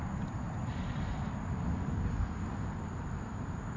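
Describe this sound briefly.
Steady low rumble of wind on the microphone over creek water noise, with a few faint splashes from a hooked smallmouth bass thrashing at the surface.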